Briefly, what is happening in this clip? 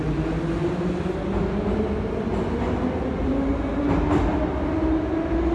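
81-540.2 metro train arriving at an underground station platform.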